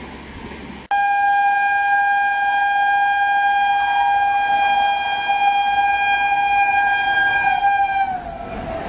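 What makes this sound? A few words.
train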